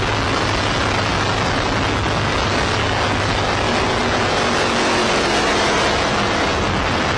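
Open-wheel IndyCar-style race car at speed, heard from a camera mounted on the car: a loud, steady engine drone under a heavy rush of wind noise on the microphone.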